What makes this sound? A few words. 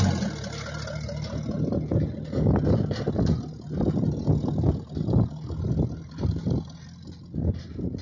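truck engine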